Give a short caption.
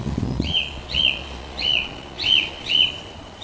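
A songbird singing.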